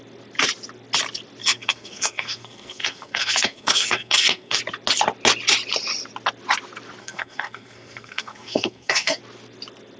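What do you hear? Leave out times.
Tarot cards being shuffled and handled by hand: an irregular run of short, crisp snaps and taps, with brief pauses between clusters.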